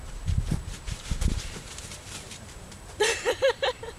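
Low thumps and rustling, then about three seconds in a small dog gives about four quick, high yaps in a row.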